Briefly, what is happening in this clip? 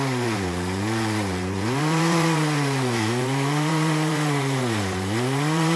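A Farmertec (Holzfforma) G660 92cc two-stroke chainsaw on a chainsaw mill, ripping a thick cherry slab lengthwise under full throttle.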